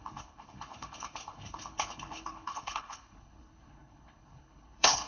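Rapid clicking of a wired game controller's buttons being mashed, stopping about two and a half seconds in. A single loud, sharp thump follows about four and a half seconds in.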